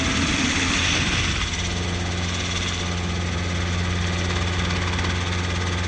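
Light helicopter in flight, heard from inside its doorless cabin: a steady, even drone of engine and rotors.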